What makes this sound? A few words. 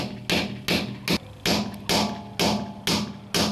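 hammer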